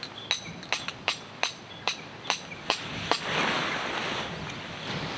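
About a dozen sharp, light clicks, roughly two to three a second, from the door fittings of a tent's inner tent as it is fastened and worked at the top of the doorway. They are followed, about three seconds in, by a short rush of fabric rustling.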